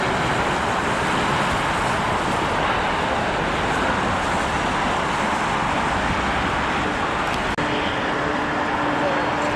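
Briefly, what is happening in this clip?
Loud, steady roar of airliner jet engines during approach and landing, with little change in level.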